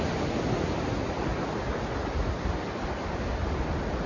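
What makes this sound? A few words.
waves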